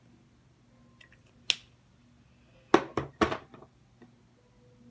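Sharp plastic clicks and clacks of makeup products being handled off camera: a few faint ticks, a single snap about one and a half seconds in, then three quick sharp clacks around three seconds in, over a low steady room hum.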